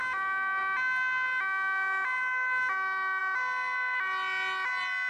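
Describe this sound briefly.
Dutch fire engine's two-tone siren, alternating between two pitches over loud engine and wet-tyre road noise.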